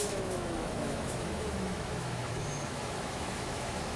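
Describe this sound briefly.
Allison EP 50 hybrid drive of a 2004 New Flyer DE60LF articulated bus heard from inside the cabin.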